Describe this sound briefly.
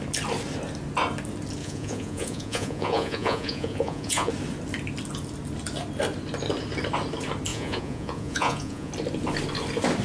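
Close-miked wet eating sounds: lip smacks, sucking and chewing as king crab meat is pulled from the shell and Alfredo sauce is licked off the fingers, heard as many irregular short clicks over a faint steady hum.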